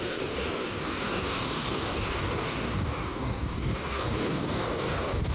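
Surf washing in on a sandy beach, with wind buffeting the microphone in low gusts. A single low thump comes about five and a half seconds in.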